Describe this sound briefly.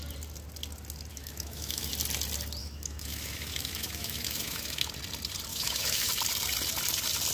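Water running from an outdoor wall tap and splashing over a mango held under the stream and onto a stone floor.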